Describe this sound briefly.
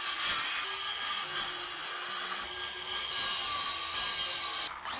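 Handheld electric power saw running and cutting into wooden boat boards to notch them out.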